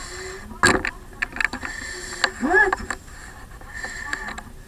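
Firefighter breathing through an SCBA mask, with the hiss of the air supply and short rising-and-falling tones on the breaths, among small clicks and knocks of gear. A sharp knock about a second in is the loudest sound.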